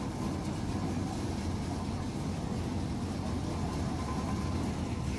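Tractor-driven threshing machine running: a steady, heavy rumble of engine and machinery that holds the same throughout.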